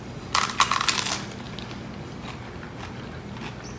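A bite into a hard taco shell: a short burst of crunching about half a second in, lasting under a second, then faint room tone.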